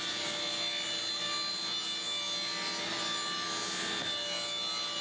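Table saw ripping a strip of 3/4-inch plywood, the blade cutting steadily through the board with the motor running.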